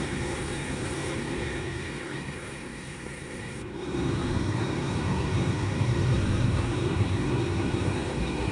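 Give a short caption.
Handheld rotary tool fitted with a cutting disc, running at a steady whine.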